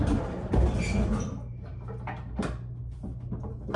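Someone rummaging through makeup in a drawer or cabinet: items clattering and knocking, the loudest knock about a second in and a few sharper clicks later.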